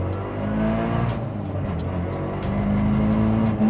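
Mitsubishi Lancer Evolution 6.5 Tommi Mäkinen Edition's turbocharged four-cylinder accelerating hard, heard from inside the cabin: the revs climb, drop at a gear change about one and a half seconds in, then climb again louder in the next gear.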